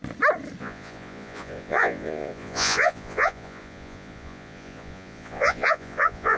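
Shepherd-dog puppy giving short, high yapping barks, guarding its food from the livestock around it. The barks come singly at first, then in a quick run of about six near the end. There is a brief hiss about two and a half seconds in.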